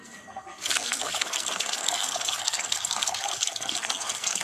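Coconut water gushing out of a freshly opened young coconut into a plastic basin already holding liquid, a steady splashing pour that starts about half a second in. A single click at the very start.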